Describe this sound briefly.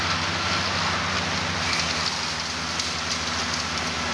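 New Holland tractor running steadily under load while its side-arm flail mower and grass-suction collector work the verge: a steady engine drone under a continuous rushing hiss.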